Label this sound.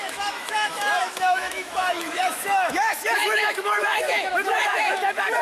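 crowd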